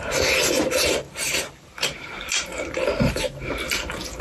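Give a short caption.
Close-miked wet squelching and rubbing of rice and dal being mixed by hand on a plate, with scattered sharp wet clicks.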